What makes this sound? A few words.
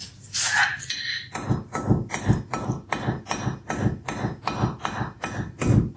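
hammer on anvil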